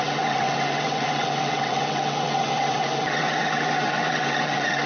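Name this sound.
servo, lathe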